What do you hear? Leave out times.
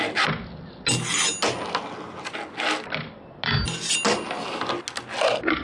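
Fingerboard tricks on a wooden table: the small board's wheels rolling and scraping along the wood and a painted ledge.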